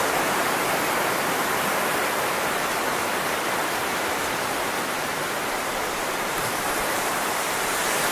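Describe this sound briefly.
Small waves breaking and washing up a flat sandy beach.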